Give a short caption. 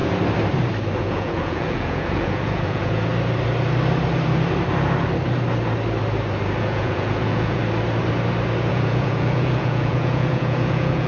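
Semi-truck's diesel engine heard from inside the cab while driving, with steady road noise.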